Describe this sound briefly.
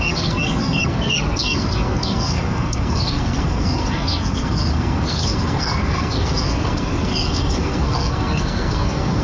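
A brood of Muscovy ducklings peeping.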